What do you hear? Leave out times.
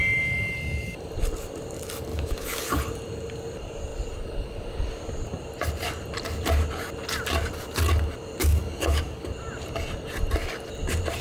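Camp cookware being handled.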